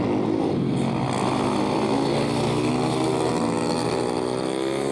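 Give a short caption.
Motorcycle engines running on a course, revving up and down so the pitch rises and falls again and again as the bikes accelerate and slow. At times two engines are heard at once.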